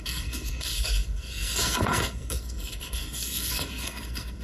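Paper pages of a large-format book being turned by hand: faint rustling, with one brief, louder swish of a page about one and a half seconds in.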